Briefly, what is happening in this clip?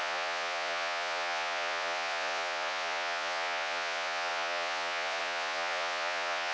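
Waterfall's steady rush of falling water: an even hiss that holds unchanged throughout.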